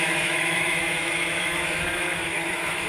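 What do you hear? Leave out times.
Engines of a pack of 125 cc road-racing motorcycles running together, fading steadily as the bikes ride away.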